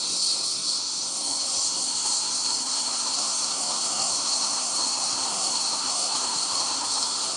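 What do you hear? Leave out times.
Gauge 3 live steam model of a Stanier 8F locomotive raising steam: a steady hiss.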